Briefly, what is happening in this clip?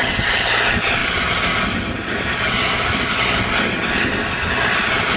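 MTZ 892 tractor's four-cylinder diesel engine running steadily under load, pulling a plough through the soil; its note shifts a few times.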